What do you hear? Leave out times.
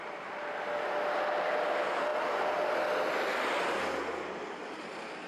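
A vehicle passing.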